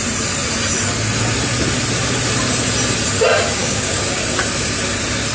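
An engine or machine running steadily with a hiss, and one short metallic clink partway through.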